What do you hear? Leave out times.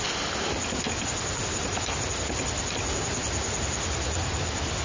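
Steady high-pitched chorus of crickets chirping in a grassy meadow, with a few sharp clicks scattered through it.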